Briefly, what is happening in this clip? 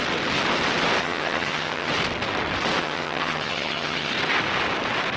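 Steady, loud rushing hiss of skis running fast through snow, mixed with wind buffeting the skier's point-of-view camera microphone.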